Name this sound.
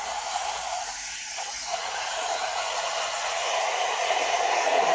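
steam wand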